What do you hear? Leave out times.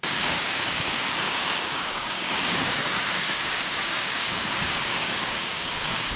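Plastic ice-fishing sled dragging over snow.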